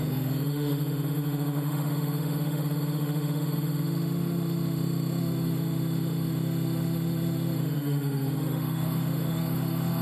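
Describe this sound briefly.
Multicopter's electric motors and propellers spinning, heard up close from a camera mounted on the craft. It makes a loud, steady buzzing drone of several pitches together, which shifts slightly now and then.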